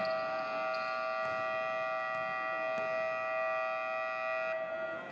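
Gym scoreboard buzzer sounding one long, loud, steady blast of several tones at once, cutting off about five seconds in. It plausibly marks the end of the quarter.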